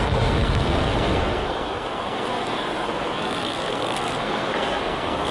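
Steady rush of flowing river water, deeper and a little louder in the first two seconds, then easing slightly.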